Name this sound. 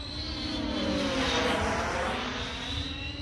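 drone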